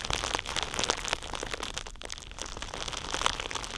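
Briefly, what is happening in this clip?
Close-up ASMR trigger sounds.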